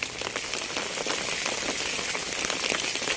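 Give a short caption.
Steady rain falling on a surface, a dense patter of individual drops over a constant hiss.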